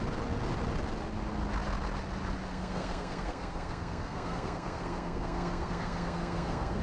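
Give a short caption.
Suzuki Hayabusa's inline-four engine running steadily at cruising speed, with wind rushing over the microphone.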